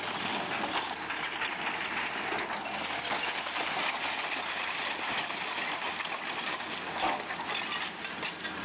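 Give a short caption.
Two hydraulic excavators, a CAT and a Komatsu, running their diesel engines while their buckets tear into a brick building, with continuous crunching of brick and splintering timber as debris falls. Several sharp cracks and crashes stand out over the steady din.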